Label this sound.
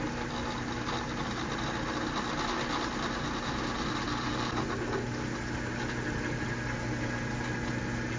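drill press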